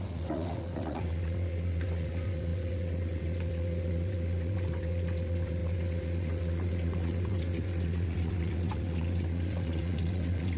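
Komatsu crawler excavator's diesel engine running steadily under load, with a steady whine over it that fades out near the end. A couple of sharp clunks come about half a second in.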